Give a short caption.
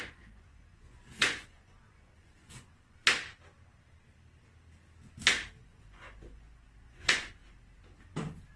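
Knife chopping a potato on a cutting board.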